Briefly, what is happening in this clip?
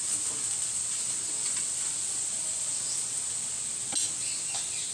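Paratha sizzling softly on a hot iron tawa as ghee is spread over it with a steel spoon. A few sharp clicks of the spoon and a wooden spatula against the pan stand out.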